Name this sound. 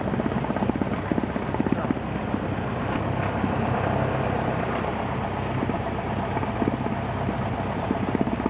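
aircraft engine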